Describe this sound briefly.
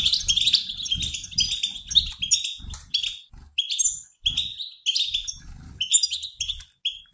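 A flock of European goldfinches, males and females together, twittering in rapid chattering calls, like a flock in flight.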